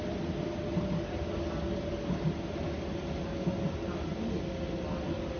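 Docklands Light Railway electric train running along the track, heard from inside the car: a steady rumble with a whine that slowly drops in pitch.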